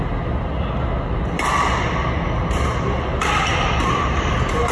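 Badminton rackets striking a shuttlecock in a rally: about four sharp, crisp hits roughly a second apart, starting about one and a half seconds in.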